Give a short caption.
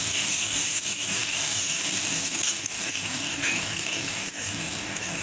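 Onion-tomato spice masala sizzling steadily in hot oil in a kadai, with small scrapes and taps of a metal spatula as it is stirred.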